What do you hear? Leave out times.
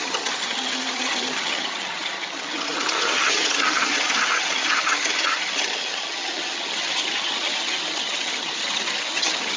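N-scale model trains running on the layout track: a steady rattling hiss of small wheels on rail over the faint whine of the locomotives' electric motors.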